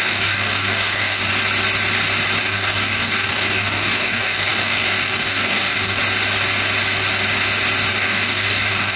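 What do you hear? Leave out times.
Märklin 3048 HO-scale BR 01 model steam locomotive running steadily on a roller test stand: its electric motor and gears whir evenly while its driving wheels spin on the rollers, over a steady low hum.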